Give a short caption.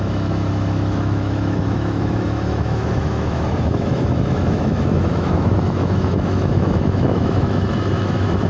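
Bajaj Boxer BM 125 X single-cylinder four-stroke motorcycle engine running under way, mixed with wind rush on the microphone.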